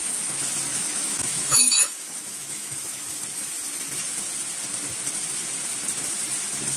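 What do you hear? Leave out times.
Carrots and pork frying in sauce in a nonstick pan, a steady sizzle, with a wooden spatula stirring through the food.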